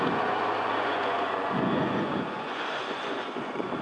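Inside a rally car's cabin: the engine running with steady road and wind noise as the car rolls slowly at low speed after the stage finish.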